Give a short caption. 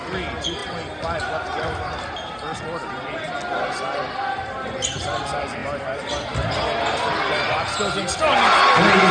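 Gym crowd noise during a basketball game: spectators yelling and calling out, with a basketball bouncing on the hardwood floor.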